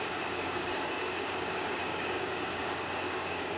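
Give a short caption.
Freshly rebuilt Vespa 400 two-stroke twin-cylinder engine running steadily on its first run-in after sitting for many years.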